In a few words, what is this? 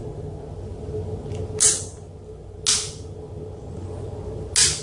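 key switch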